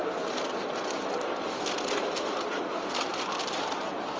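Steady urban background noise, an even wash with no clear single source, with faint small clicks scattered throughout.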